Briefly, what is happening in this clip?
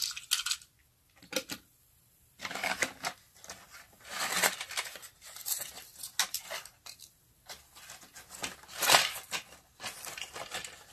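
Cardboard toy box with a plastic window and tray being opened and handled: scattered clicks and rustles with a few longer stretches of tearing and crinkling as a plastic toy train is taken out.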